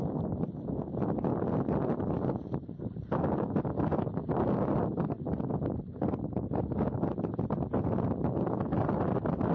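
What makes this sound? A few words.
wind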